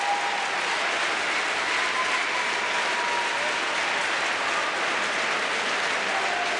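Arena crowd applauding: steady, dense clapping that holds at an even level.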